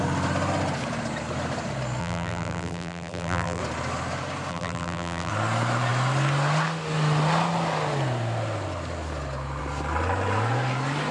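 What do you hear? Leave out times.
Nissan Patrol's diesel engine working under load as the 4x4 climbs a snowy slope.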